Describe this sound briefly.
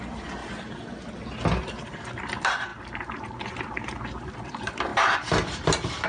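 A metal spoon clinking and scraping in a large frying pan as curry sauce is scooped up and poured back over thick grouper steaks, the liquid splashing into the pan.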